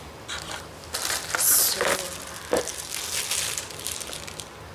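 A clear plastic bag crinkling and rustling as it is handled. Two sharp clicks stand out, about two seconds in and again a little under a second later.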